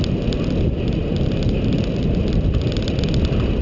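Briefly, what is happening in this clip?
Nissan GU Patrol with the TB45 petrol straight-six driving steadily along a dirt track, heard from a camera mounted outside on the vehicle: a steady low rumble of engine and tyres with wind buffeting the microphone.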